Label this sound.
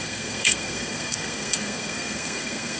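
handling clicks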